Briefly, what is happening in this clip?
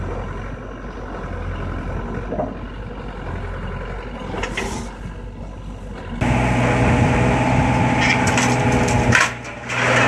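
Excavator diesel engines running under hydraulic load as grab attachments work, in several abrupt scene changes.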